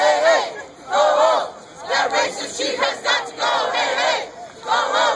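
Crowd of protesters shouting a chant in unison, short loud phrases repeated in a steady rhythm with brief gaps between them.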